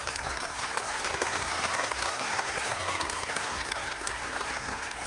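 Audience applauding, the clapping slowly dying down near the end.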